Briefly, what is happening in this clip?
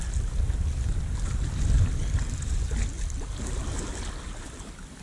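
Wind buffeting the microphone.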